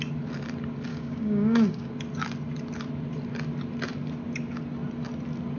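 Crispy roast pork belly being bitten and chewed, with irregular crunches of the crackling skin. A short 'mmm' from the eater comes about one and a half seconds in and is the loudest moment.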